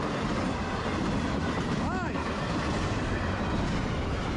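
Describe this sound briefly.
Norfolk Southern intermodal freight train's double-stack well cars rolling past close by: a steady, loud rumble and clatter of steel wheels on the rails.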